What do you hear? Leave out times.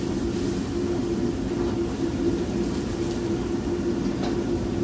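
Steady roar of a commercial gas wok range's burner and the kitchen exhaust hood running, with a constant hum under it. A few short clicks, likely a utensil on the wok, come through it.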